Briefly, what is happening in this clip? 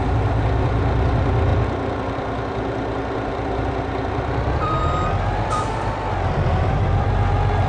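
Truck engine running, its pitch rising and falling slowly as it is revved up and eased back.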